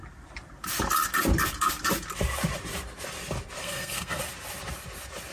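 Green plastic mixing bowl handled on a countertop: a quick run of knocks and clatters about a second in, then fainter scraping and rubbing.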